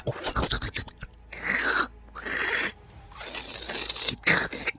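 Ragged, breathy gasps and sharp noisy breaths, several in a row, mixed with wet biting and sucking sounds.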